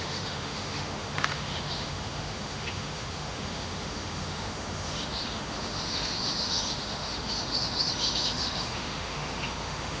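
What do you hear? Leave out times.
Small songbirds singing in repeated bursts of quick, high chirps, over a steady low outdoor background hum.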